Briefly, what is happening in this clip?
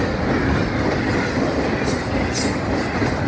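Double-stack container freight train passing at speed: a steady, loud rush of rolling well cars, with wheels clattering over the rails in frequent sharp clicks.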